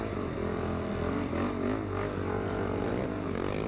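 ATV engine running under the rider, its pitch rising and falling as the throttle is worked.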